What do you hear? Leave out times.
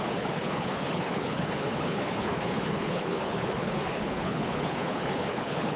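Waterfall rushing steadily: a continuous, even noise of falling water with no breaks or changes.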